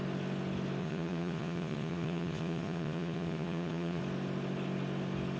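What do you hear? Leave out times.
Steady mechanical hum with a strong low drone and several fainter steady tones above it, unchanging in level.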